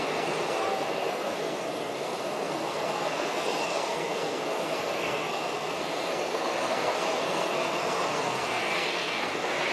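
ATR42-600 twin turboprop engines running at low power as the airliner taxis, a steady, even engine and propeller noise.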